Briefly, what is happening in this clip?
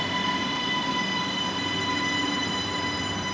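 A CSR-built metro train's electric traction motors give out a loud whine of several steady tones over running noise. The tones climb slowly in pitch as the train gathers speed out of the station. The motors are described as excessively noisy.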